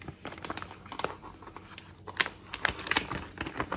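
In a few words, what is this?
plastic bag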